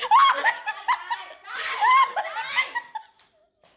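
A person laughing hard in high-pitched bursts, which die away a little after three seconds in.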